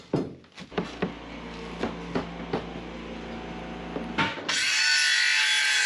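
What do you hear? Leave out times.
A rapid run of sharp hammer taps and knocks on wooden ceiling boards.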